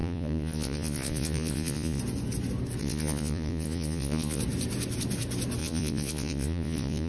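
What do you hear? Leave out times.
A steady low hum, with faint scratchy rubbing and shaking as seasoning from a plastic shaker jar is sprinkled and rubbed over raw chicken skin.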